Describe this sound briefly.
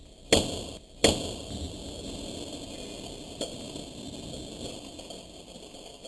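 A brake-disc axe blade chopping through a water-filled plastic bottle.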